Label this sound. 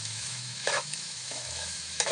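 frying pan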